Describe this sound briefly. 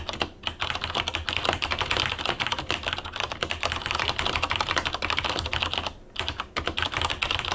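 Fast, continuous typing on a Cherry MX 8100 keyboard with vintage-ish Cherry MX Brown tactile switches and injection-lubed stabilizers.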